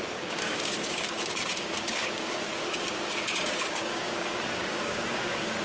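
Scratchy rustling and crackling in quick clusters as resin-wet fiberglass cloth and plastic sheeting are handled and pressed into place with gloved hands, over a steady hiss. The rustling stops about three and a half seconds in, leaving the hiss.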